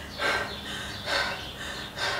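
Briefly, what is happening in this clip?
A woman breathing hard from exertion during a dumbbell exercise.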